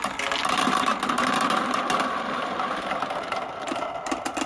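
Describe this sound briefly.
Several plastic balls rolling and rattling through a marble run made of a clear PVC pipe elbow, a plastic rain gutter and spiral plastic buckets, with many small knocks over a continuous rumble. It swells as the balls circle the buckets and goes on as they roll onto a steel rail.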